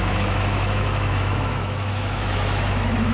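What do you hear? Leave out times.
MTZ Belarus 820 tractor's four-cylinder diesel engine running hard under heavy load as the tractor works through deep forest mud: a steady, deep drone that shifts abruptly in tone a few times.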